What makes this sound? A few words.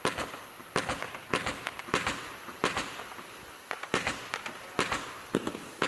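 fireworks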